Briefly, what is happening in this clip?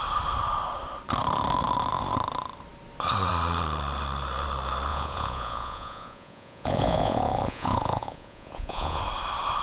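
Pomeranian snoring in its sleep.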